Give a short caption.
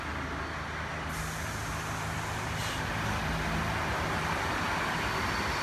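Steady road traffic: cars and buses driving past, with a low engine rumble under the tyre and traffic noise.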